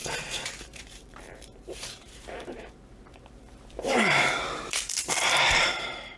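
A foam-cored fiberglass composite strip being bent by hand, crackling faintly as the laminate flexes. Then loud straining groans and exhales from the man doing the bending, with a few sharp cracks about four and a half seconds in.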